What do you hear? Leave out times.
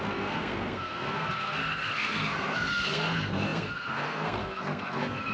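Cars spinning donuts, their tires squealing in long, wavering screeches over running engines.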